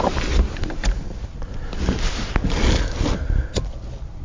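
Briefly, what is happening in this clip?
Scraping and rustling of gear being handled in a fishing boat.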